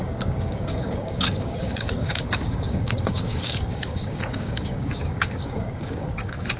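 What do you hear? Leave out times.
Hands handling carbon-fibre vinyl wrap film and a plastic car door trim piece: irregular crinkling and small sharp clicks, with soft knocks against the table now and then.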